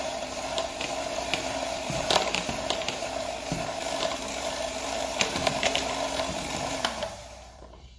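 Electric mixer's twin beaters whipping vegetable cream in a plastic bowl: a steady motor hum with occasional short clicks. The motor switches off about seven seconds in, leaving near silence.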